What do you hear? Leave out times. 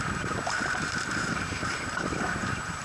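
Sea water lapping and splashing against an inflatable boat's tube, with wind on the microphone and scattered small clicks and knocks.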